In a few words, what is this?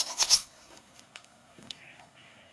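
metal file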